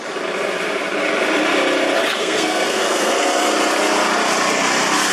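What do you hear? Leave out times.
A motor vehicle passing by.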